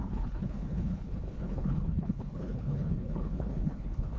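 Wind rumbling steadily on the microphone aboard an open fishing boat on the sea.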